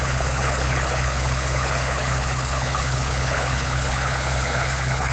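Steady low hum of a water pump's engine running, pumping water into a waterfowl impoundment.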